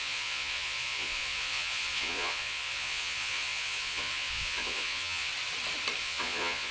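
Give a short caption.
Napa cabbage, tomato and aromatics sizzling steadily in a nonstick pan cooked without oil, the hiss coming from the juices the wilting vegetables give off. A spatula stirs them.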